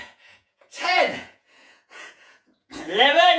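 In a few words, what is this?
man's voice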